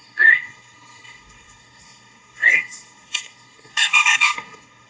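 Squeaks from a dog's squeaky toy bone being bitten: a single squeak about half a second in and another a little before three seconds, then a quick run of about five squeaks about four seconds in.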